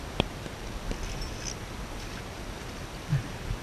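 Steady wind and sea noise on an open boat, with a single sharp click about half a second in.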